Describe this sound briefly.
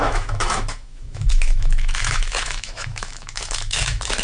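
Foil wrapper of a Magic.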